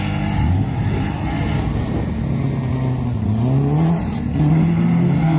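Several banger racing cars' engines revving and easing off as they race round the track and pass close by. The engine notes overlap, rise and fall again and again, and grow louder toward the end.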